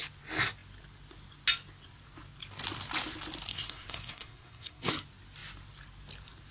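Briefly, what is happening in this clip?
Close-miked chewing of a mouthful of instant noodles and egg, heard as a string of short, separate mouth sounds.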